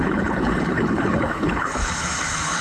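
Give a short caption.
Underwater sound of scuba breathing through a regulator.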